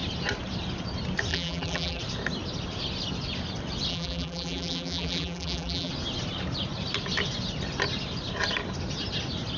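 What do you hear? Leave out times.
Birds chirping steadily in the background, many short high notes.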